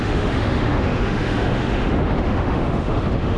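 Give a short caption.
Boat running at speed under a Mercury outboard: steady engine and rushing water from the hull and wake, heavily buffeted by wind on the microphone.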